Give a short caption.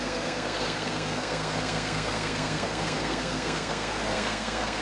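Motor of a small open boat running steadily under way, a low even hum, with a constant rush of water along the hull.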